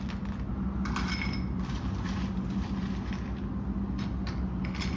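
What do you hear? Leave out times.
Ice cubes clinking as they are picked by hand out of a plastic bag and dropped into a ceramic bowl, in several short irregular bursts of clinks, with the bag crinkling.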